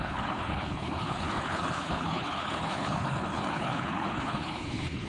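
Blizzard wind buffeting the microphone with a heavy, uneven rumble. A steady rushing hiss sits over it and fades away about four and a half seconds in.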